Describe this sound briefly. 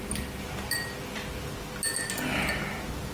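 Metal temperature-sensor probes clinking against drinking glasses as they are moved into a glass of water, with light rustling of the probe cables. Several short ringing clinks.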